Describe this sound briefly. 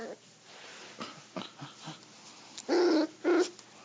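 Five-week-old sheepadoodle puppy growling in play: a string of short, low growls.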